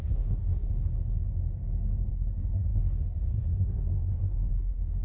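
Car driving along a narrow lane, heard from inside the cabin: a steady low rumble of engine and tyre noise.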